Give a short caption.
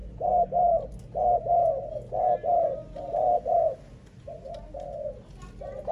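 Spotted doves cooing.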